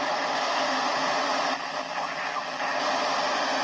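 Steady FM static hiss from a handheld amateur radio transceiver's speaker with the squelch open, tuned to the PO-101 satellite downlink, with no clear station coming through; it dips slightly about two seconds in.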